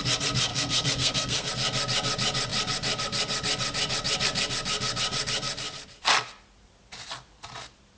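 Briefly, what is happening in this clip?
Hand sanding of a small knife part: quick, continuous back-and-forth strokes of abrasive paper on the piece.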